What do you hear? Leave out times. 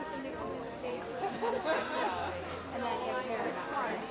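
Many people chatting at once in a large room, an indistinct hubbub of overlapping voices.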